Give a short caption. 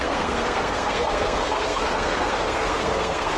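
Shallow rocky stream: water running and trickling over and between stones, a steady babble sprinkled with many small splashes.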